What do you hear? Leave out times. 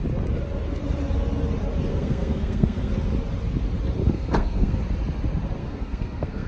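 Wind buffeting a phone microphone outdoors: a steady low rumble.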